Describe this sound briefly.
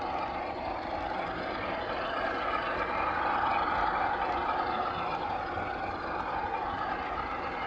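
Garden-scale model locomotive running along the track, heard from a camera on its roof: a steady mechanical whirr of its motor, gearing and wheels on the rails.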